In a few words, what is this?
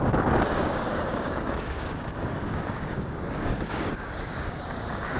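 wind noise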